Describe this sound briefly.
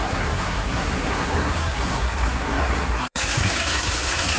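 Running water of a shallow stream trickling and gurgling, with a low rumble underneath.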